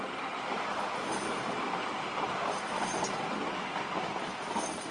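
Low-floor articulated tram passing close on curving track, its wheels running on the rails, with short high-pitched wheel squeals about a second in, around three seconds and near the end.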